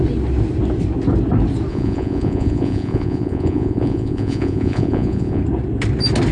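Passenger train carriage heard from inside while the train rolls along: a steady low rumble from the wheels on the track, with a few sharp knocks as the wheels pass over the rails, the loudest about six seconds in.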